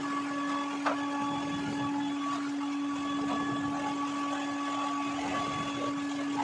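Steady mechanical hum at one constant pitch, with a few short knocks and rustles near the end.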